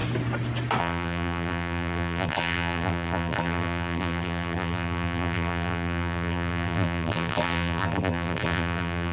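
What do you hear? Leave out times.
Plastic push-pin retainers on a pickup's radiator core-support cover being pried out one after another with a hand tool, a couple of dozen irregular sharp clicks and snaps with a few short scrapes of plastic. A steady low hum sits under it.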